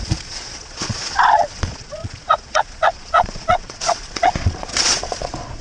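Wild turkey hen calling as she is flushed off her nest: a falling note, then a quick run of about eight short, sharp notes at about four a second.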